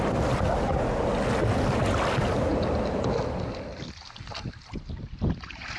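Water rushing and churning around a paddle-mounted camera as the kayak paddle blade is pulled through the water. About four seconds in the camera comes up out of the water, and the sound drops to wind on the microphone with scattered drips and small splashes.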